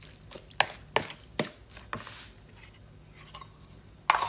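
A wooden spoon tossing shredded banana blossom salad in a large plastic mixing bowl, knocking against the bowl a handful of times. Near the end, a louder scraping and clinking of a metal spoon against a small ceramic bowl as toppings are spooned out.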